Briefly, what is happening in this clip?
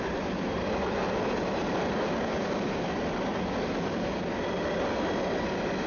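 CN freight train rolling past on a curve: a steady rumble of wheels on rail, with faint high squeals from the wheel flanges coming and going.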